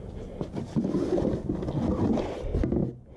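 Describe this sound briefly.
Rustling and handling noise as things are moved by hand.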